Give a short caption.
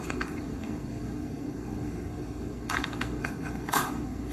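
Plastic clicks and snaps from handling a doorstop alarm's battery cover.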